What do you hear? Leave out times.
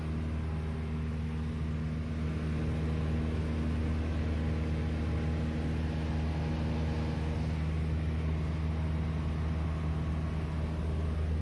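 Light aircraft's propeller engine droning steadily in flight, heard inside the cabin.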